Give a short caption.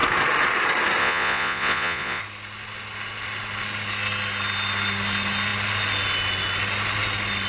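Electric motor and propeller of a small indoor radio-controlled flying model carrying the camera: a steady hum with a high whine, its pitch repeatedly rising and falling as the throttle changes.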